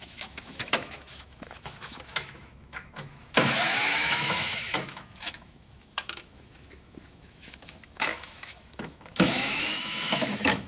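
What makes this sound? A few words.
cordless drill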